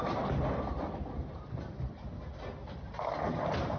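Bowling ball rolling down a wooden lane with a low, continuous rumble, and a louder burst of clattering near the end.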